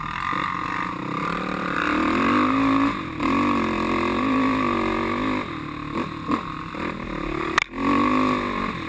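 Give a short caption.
ATV engine running under throttle, heard from a camera on the quad's front rack, its pitch rising and falling as the rider works the throttle.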